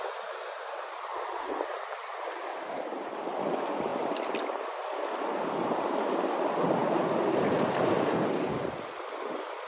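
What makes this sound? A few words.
sea waves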